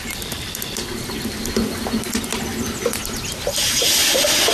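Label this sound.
cauldron water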